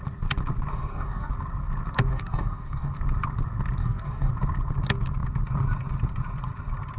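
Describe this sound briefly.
Riding noise from a mountain bike rolling along a rough village road: wind rumbling over the microphone, tyre hum, and scattered sharp clicks and rattles from bumps and the bike.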